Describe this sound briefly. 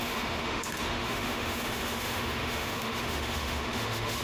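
A steady hum and hiss runs under faint rubbing and handling as a paper tissue wipes flux residue off the circuit board of an instrument cluster.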